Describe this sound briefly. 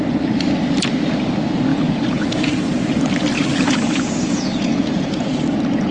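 Strong wind buffeting the microphone, a steady rushing noise, with a couple of faint clicks.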